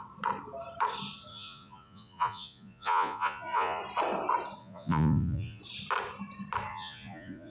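Small metal spoon clicking and scraping against a miniature cooking pot while stirring: a string of sharp little taps at uneven intervals, with one duller thump about two-thirds of the way through.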